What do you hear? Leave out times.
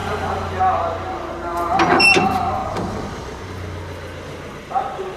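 A person talking on and off.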